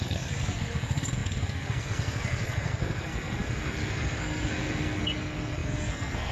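Steady engine rumble and road noise in slow, dense city traffic, with motorcycles and cars running close by. A faint steady tone sounds in the middle.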